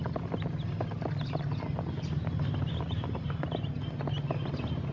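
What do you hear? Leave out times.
Ducklings and chicks peeping in many short high chirps while their bills tap and click rapidly on a plastic basin and drinker tray as they feed and drink, over a steady low hum.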